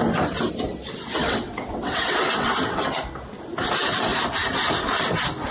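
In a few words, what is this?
scrubbing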